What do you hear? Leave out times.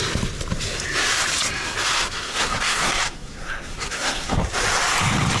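A rock climber breathing hard, with irregular scuffs, clicks and knocks of climbing shoes and gear against granite.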